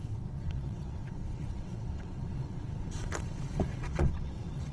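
Low, steady engine and road rumble of a car heard from inside its cabin in slow traffic, with three short sharp clicks a little past three seconds in, the last one loudest.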